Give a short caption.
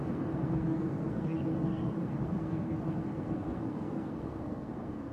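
Airliner jet engines heard from afar at taxi power: a steady rumble with a held hum, and a few faint high chirps.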